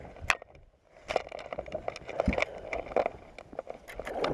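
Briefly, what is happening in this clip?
A hooked fish splashing and thrashing at the water's surface close beside a small boat, mixed with irregular sharp clicks and knocks.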